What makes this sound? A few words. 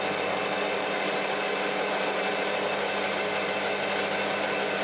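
lathe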